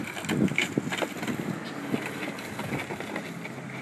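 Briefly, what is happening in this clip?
A husky tugging and dragging a black corrugated plastic drainage pipe over gravel and dirt.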